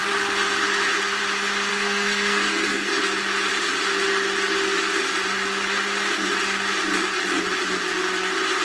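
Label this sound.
blender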